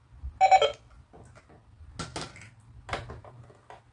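Hard plastic toys clattering: a toy basket of plastic play food and a toy cash register's scanner being handled and set down. One loud, short clack with a brief ring comes about half a second in, followed by lighter plastic knocks and clicks.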